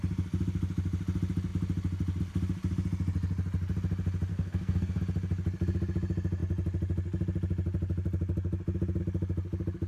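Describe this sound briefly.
Honda RS150 motorcycle engine idling steadily through an NLK open-pipe exhaust with its silencer fitted, a fast even exhaust beat.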